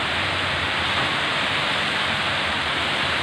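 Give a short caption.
Heavy rain pouring in strong wind, a steady dense hiss that swells slightly now and then.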